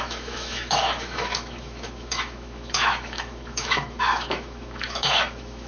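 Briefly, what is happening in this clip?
Metal spoon and chopsticks scraping and knocking against a nonstick frying pan while stirring noodles and rice cakes in a thick sauce.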